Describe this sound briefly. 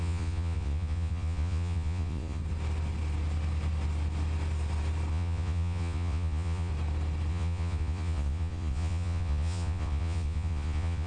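Steady low engine hum with the hiss of a high-pressure water wand spraying a semi-truck's wheels.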